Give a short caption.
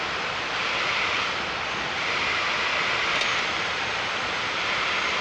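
Steady rushing noise of engine and airflow inside a Piper Warrior's cabin in descending flight.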